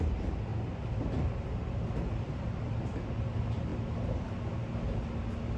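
Interior running noise of a Tobu 8000-series electric train in motion: a steady low rumble of the car rolling along the track, with a faint steady hum coming in about halfway through.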